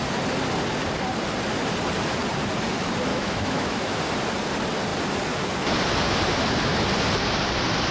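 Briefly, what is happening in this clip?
Waterfall rushing: a steady, loud noise of falling and churning water.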